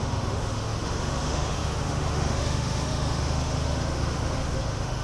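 Honda Click 125 scooter's single-cylinder engine running steadily as it is ridden, a low even hum with road and wind noise over it.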